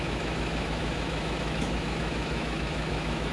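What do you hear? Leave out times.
Heavy Peterbilt semi truck's diesel engine idling steadily.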